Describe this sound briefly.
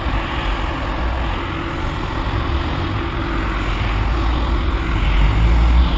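Single-disc rotary floor scrubber running steadily, its motor humming and its brush scrubbing foamy shampoo into a wet rug, the low rumble swelling and easing as the machine is swung across it.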